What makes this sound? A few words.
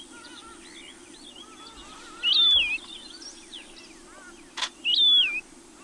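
bird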